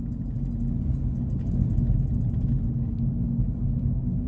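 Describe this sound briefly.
Car driving at steady speed, heard from inside the cabin: a continuous low rumble of engine and road noise.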